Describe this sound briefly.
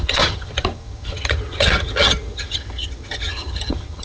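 Hands working a 2.5-inch Kingston SSD in its metal bracket out of a laptop's drive bay.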